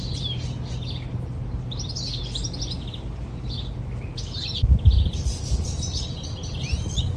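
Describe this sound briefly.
European goldfinches twittering: many short, high chirps in quick runs, over a low steady hum and occasional dull thumps.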